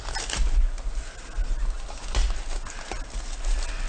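Soft rustling of the plastic shrink wrap on a cardboard trading-card hobby box as it is handled and the wrap is opened, with a couple of sharp clicks, the clearest a little past the middle.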